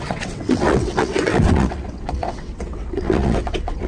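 Hollow plastic knocks and scrapes as a robot lawn mower is pushed and set into place inside its plastic storage box, a few knocks with the loudest, a dull thud, about one and a half seconds in.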